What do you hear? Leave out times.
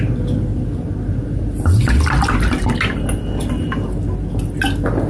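Water being measured out into a cup for sugar syrup.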